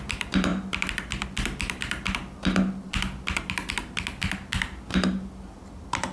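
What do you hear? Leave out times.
Typing on a Kzzi K75 Pro, a gasket-mounted 75% mechanical keyboard with PBT keycaps and dampening foam inside.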